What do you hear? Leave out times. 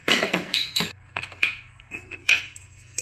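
Kitchenware being handled: a string of separate clinks, clacks and knocks as things are picked up, moved and set down.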